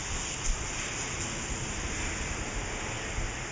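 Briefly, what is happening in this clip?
Steady hiss of heavy tropical-storm rain, with gusting wind, and a few short low thumps scattered through it.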